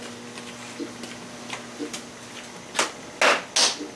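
Light ticks about every half second over a faint steady hum, then three sharp knocks close together near the end, the last two loud.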